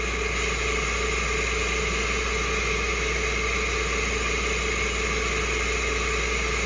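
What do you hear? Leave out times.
AtomStack laser engraver running while it engraves: a steady machine hum.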